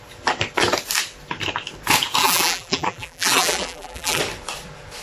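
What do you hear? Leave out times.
Panini sticker packet being torn open and crinkled in the hands, with the stickers inside shuffled.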